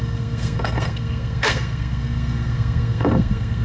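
Sharp metallic clicks of hand work on a push mower's engine, the loudest about one and a half seconds in and another near the end, over a steady low motor hum.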